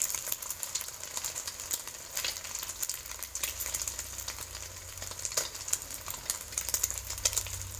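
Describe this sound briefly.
Beaten egg frying in hot cooking oil in a wok, a steady sizzle full of small crackles and pops.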